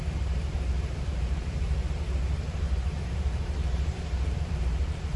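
Steady low rumble of an idling semi-truck engine, heard inside the sleeper cab.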